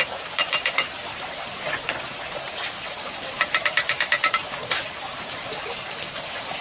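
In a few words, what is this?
stone tapping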